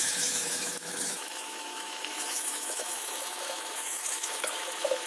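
Marinated chicken pieces sizzling hard as they are slid one by one into hot oil and start deep-frying, with a few light clicks.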